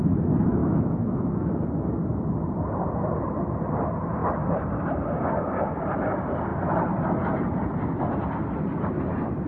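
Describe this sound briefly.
Cat eating wet food from a paper plate close to the microphone: steady chewing and smacking made of many small wet clicks over a dense noise.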